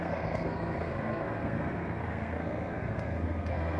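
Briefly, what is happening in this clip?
Helicopter running on its pad just before take-off: a steady rotor and engine drone with a low hum underneath.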